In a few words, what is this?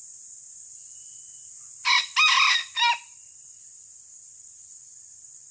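rooster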